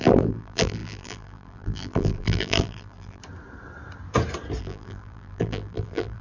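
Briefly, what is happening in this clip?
Handling noise while unpacking: irregular knocks, taps and rustles of a cardboard box and a metal paint-can tin.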